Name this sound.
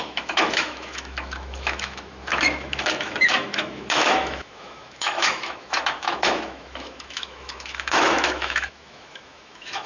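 drill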